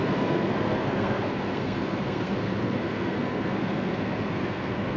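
Car driving along a road at speed, heard from inside the cabin: a steady rush of tyre and wind noise with a faint low hum.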